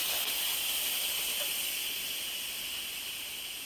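Instant Pot Duo Nova electric pressure cooker venting steam through its lid's release valve after the quick-release button is pressed: a steady hiss that slowly fades. Only a little pressure is left, after a 15-minute natural release.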